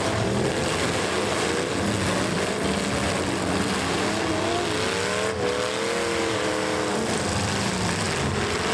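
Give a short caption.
Engines of several stock pickup trucks in a demolition derby revving up and down again and again, one after another, over a steady din of running engines.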